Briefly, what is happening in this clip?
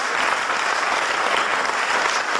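Audience applauding steadily after a jazz tentet performance.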